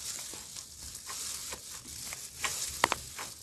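Hex-socket bolt being turned out with an Allen key, giving a few faint clicks, the loudest pair about two and a half seconds in, over a faint steady hiss. The clicks are the last thread of the bolt knocking as it lets go, the sign that the bolt is fully unscrewed.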